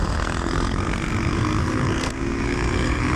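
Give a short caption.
Wind rushing over the camera microphone while riding a small scooter through traffic.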